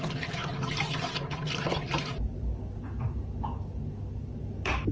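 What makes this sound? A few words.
water splashing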